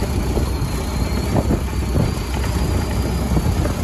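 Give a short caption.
1910 Ford Model T touring car on the move: its four-cylinder flathead engine running steadily under a low rumble of road noise, with scattered short rattles and knocks.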